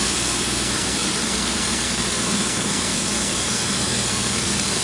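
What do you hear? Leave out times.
VMek Element optical color sorter running soybeans: a steady, loud machine noise, a low hum under a strong hiss that does not change.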